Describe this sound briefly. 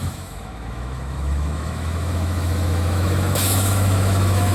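CNG-powered McNeilus rear-loader garbage truck working its packer.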